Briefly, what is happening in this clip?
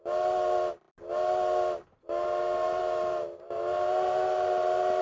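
Steam locomotive whistle blowing about eighteen blasts in a row, some short and some long, with brief breaks between. Each blast is the same steady chord of several notes and stops cleanly.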